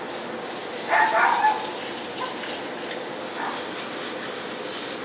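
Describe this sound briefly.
A sponge scrubbing a tiled countertop, with short, high, squeaky yelps on top.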